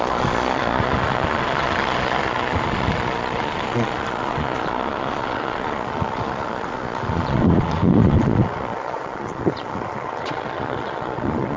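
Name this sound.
vehicle engine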